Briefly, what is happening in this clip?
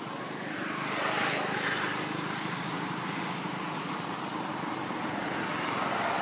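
Engine noise of motor traffic passing at a distance, with a low steady hum underneath.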